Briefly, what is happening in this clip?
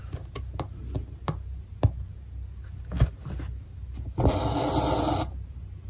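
Embroidery needle clicking through hat fabric held in an embroidery hoop, a few small ticks.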